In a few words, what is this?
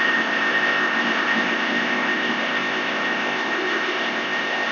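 background hiss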